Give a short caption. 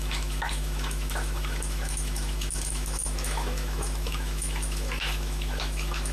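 A dog eating wet food from a bowl: soft, scattered licking and chewing clicks, over a faint steady hum.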